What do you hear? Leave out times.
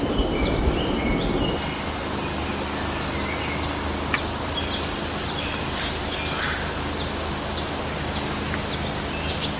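Lamb testicles and vegetables sizzling on a hot stone slab over a wood fire, a steady hiss.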